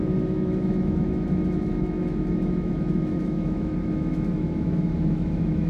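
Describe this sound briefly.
Scania N230UD double-decker bus 'hoovering': a steady vacuum-cleaner-like whine made of several held tones.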